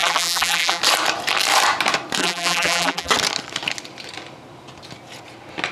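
Foil wrapper of an Upper Deck SP Authentic hockey card pack crinkling as it is torn open and the cards are slid out. The crinkling stops about three and a half seconds in, leaving only faint handling of the cards.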